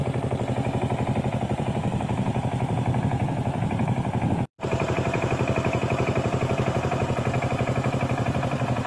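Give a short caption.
Kamco Diesel ER 90 single-cylinder engine of a walk-behind power tiller running steadily with a rapid, even firing beat while tilling wet paddy mud.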